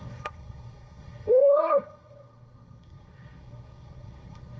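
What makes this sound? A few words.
steer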